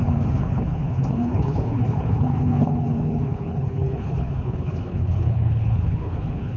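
City bus under way, heard from inside: steady engine drone and road noise, with a faint whine that drifts slightly in pitch.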